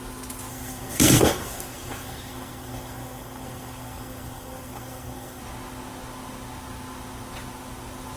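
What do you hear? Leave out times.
Scattered sharp clicks and taps of small hand tools on a circuit board and workbench while a capacitor is soldered in and its leads are snipped.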